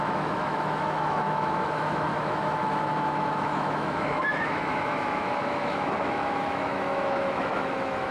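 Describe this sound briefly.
Cabin running sound of a Tobu 10030 series field-chopper electric train.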